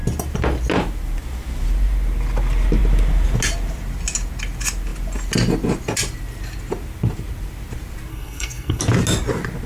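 Sharp metallic clicks and clinks of a screwdriver and the diecast metal parts of a toy tipper truck knocking together as the deeply buried tipper axle is worked free. The taps come irregularly: a quick cluster near the start, a few single ones in the middle, and another cluster near the end.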